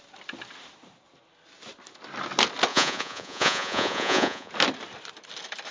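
Crackling and rustling of dry grass brush and a plastic bag as hunting gear is handled and packed into a cargo trailer. It starts about two seconds in and lasts about three seconds.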